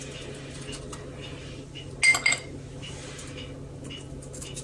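Two quick clinks of a metal spoon against a small glass bowl of cinnamon sugar, a fraction of a second apart about two seconds in, each ringing briefly. Around them, faint light ticks over a low steady hum.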